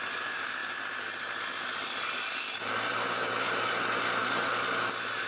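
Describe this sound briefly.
Bench grinder running steadily while a steel lawnmower blade is pressed against its abrasive wheel, giving a continuous grinding hiss as the cutting edge is sharpened.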